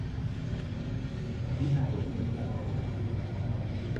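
Steady low rumble of indoor background noise with faint, indistinct voices.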